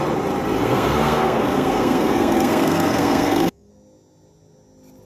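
An engine running steadily, which cuts off abruptly about three and a half seconds in, leaving only faint room noise.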